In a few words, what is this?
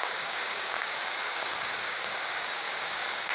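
frying onions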